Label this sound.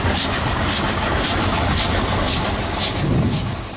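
steam locomotive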